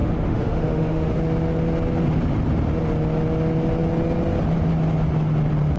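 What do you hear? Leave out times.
Kawasaki Z1000 inline-four engine under way, with wind rushing past the rider.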